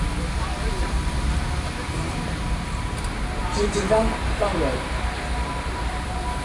行政院, 台北市中正區忠孝東路一段1號 - SoundMap20121127-1
Students' protests in the Executive Yuan, Binaural recordings